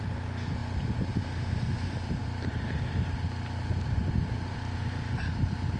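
Wind buffeting the camcorder microphone, an uneven gusty rumble over a steady low hum.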